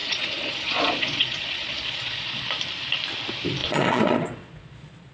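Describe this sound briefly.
Paneer cubes sizzling in oil in a nonstick frying pan, with the spatula tapping and scraping the pan as the cubes are turned.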